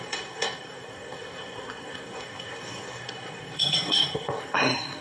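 A metal fork clinking against a glass jar and a ceramic plate. There are a couple of light taps near the start, then a quick cluster of clinks about four seconds in, the last one ringing briefly.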